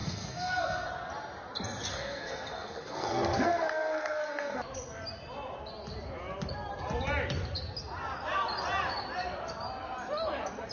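Basketball game sound in a gym: the ball bouncing on the hardwood court amid shouts and chatter from players and spectators, echoing in the hall.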